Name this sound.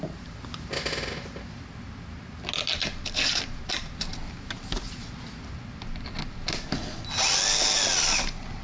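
screwdriver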